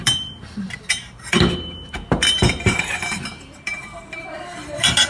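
A polished stainless steel grab bar handled on a tabletop: a string of sharp metal clinks and knocks, some with a brief ring, the loudest near the end.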